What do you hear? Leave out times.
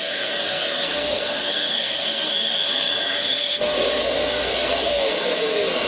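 Bandsaw cutting through a wooden board.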